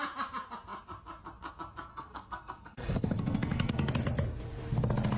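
A person laughing in rapid rhythmic bursts. About three seconds in this gives way to a louder, low rumbling sound with rapid clattering.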